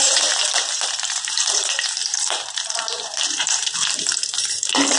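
Mustard seeds and curry leaves sizzling in hot oil in a kadhai, with a steady hiss and scattered sharp pops as the mustard seeds crackle. A louder burst of noise comes shortly before the end.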